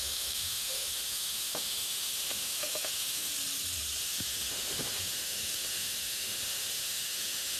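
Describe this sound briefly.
Chicken pieces sizzling on a cast-iron grill plate over a gas camp stove: a steady frying hiss, with a few light clicks.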